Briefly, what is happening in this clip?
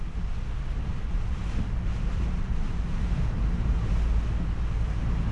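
Wind rushing over the microphone of a moving vehicle: a loud, steady low rumble with no clear engine note.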